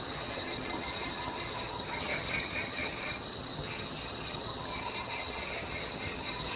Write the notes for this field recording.
Frogs chirping, Cicada sounds, Birds singing. Zoom H2n MS+XY